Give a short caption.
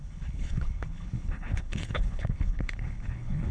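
Heavy wind noise on the microphone of a camera fixed to an inflatable tube being towed across the water, with sharp knocks and slaps as the tube bounces over the waves.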